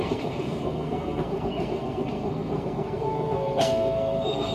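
Tokyu city bus with its engine running, a steady low rumble heard from inside, with a few sharp clicks. A held tone of several pitches comes in about three seconds in.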